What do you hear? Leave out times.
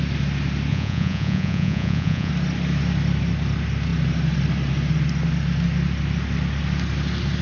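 Steady low rumble with a faint hum, unchanging throughout.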